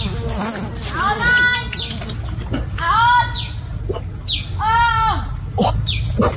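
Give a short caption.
A boy calling out with a hand cupped to his mouth: several short, high-pitched, wavering calls that rise and fall.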